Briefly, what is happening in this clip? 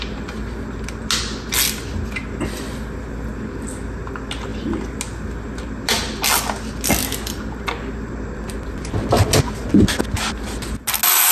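Hand tools on an engine: scattered clicks and knocks of a ratchet and metal parts as T30 Torx bolts are loosened and taken out.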